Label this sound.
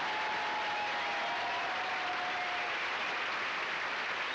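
applause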